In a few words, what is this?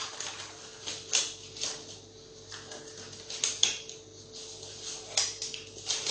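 plastic gloves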